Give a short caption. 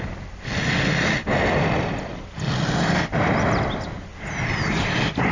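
Water buffalo breathing and snorting close to the microphone.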